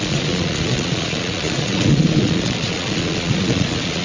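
Steady rain with low rolling thunder, the rumble swelling about two seconds in.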